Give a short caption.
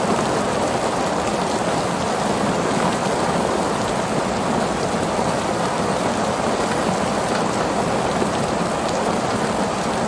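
Heavy rain falling steadily on a parking lot, an even, unbroken hiss of drops on pavement.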